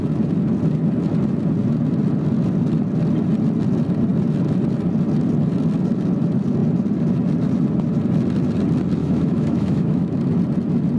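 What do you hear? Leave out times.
Boeing 737-700's CFM56 jet engines at takeoff thrust, heard from inside the cabin: a loud, steady drone through the takeoff roll and the climb after liftoff.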